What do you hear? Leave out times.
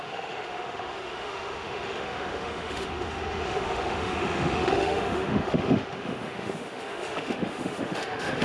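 A preserved British diesel locomotive hauling a train past, its engine growing louder as it approaches.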